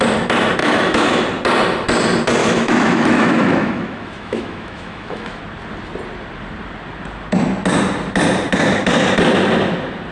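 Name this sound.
hammer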